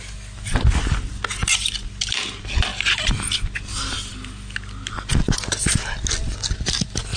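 Handling noise: irregular clicks, scrapes and knocks as a handheld phone is moved and fumbled, with the loudest knocks about five seconds in.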